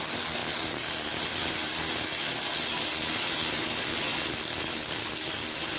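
Old cordless electric ratchet running steadily, spinning loose the 13 mm nuts on a strut mount atop the strut tower.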